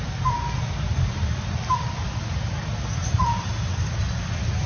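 A bird calling a short, slightly falling note about every second and a half, over a steady low rumble.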